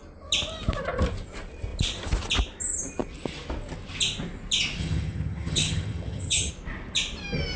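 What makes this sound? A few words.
bird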